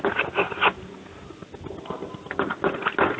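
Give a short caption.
Chalk on a blackboard as a word is written: short taps and scratches.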